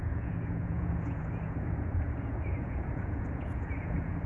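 Wind rumbling on the microphone over the wash of bay water, with a steady low hum that drops out and returns. A few faint, short bird chirps can be heard.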